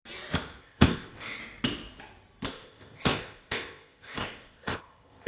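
Sneakered feet running up hard stairs, about two footfalls a second, each step echoing in the stairwell.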